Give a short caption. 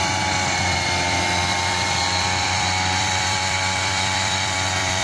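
Backpack turbine sprayer's small two-stroke engine and blower fan running steadily at high speed with a steady whine.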